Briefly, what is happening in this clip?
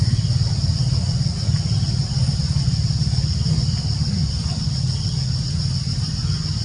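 A chorus of insects droning steadily at a high pitch, over a low steady rumble.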